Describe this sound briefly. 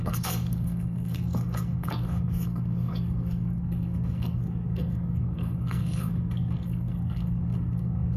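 Close-miked chewing and biting of buttery lobster tail meat, with scattered wet mouth clicks and smacks.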